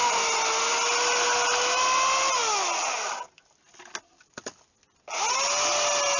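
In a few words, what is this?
electric chainsaw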